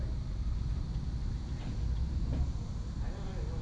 At the entrance to the mall, Cicadas, Traffic sound, trolley, Phone sound